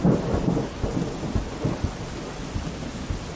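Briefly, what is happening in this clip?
Thunderstorm: steady rain with repeated thunder.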